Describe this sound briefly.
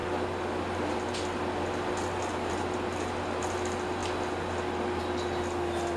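Interior of a Plaxton President double-decker bus on the move: a steady engine drone under a loud, even whine from the cooling fan, with light rattles from the body.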